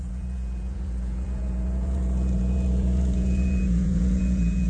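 BRP Ski-Doo Grand Touring 1200 snowmobile's three-cylinder four-stroke engine running close by, growing louder as it backs up. Over it, a short high beep sounds about once a second in the second half: the reverse-gear warning beeper.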